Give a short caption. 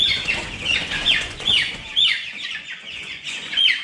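Cobb 500 broiler chicks about three weeks old peeping.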